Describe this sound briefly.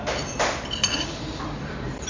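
Metal fork and spoon clinking and scraping against a plate and bowl while eating.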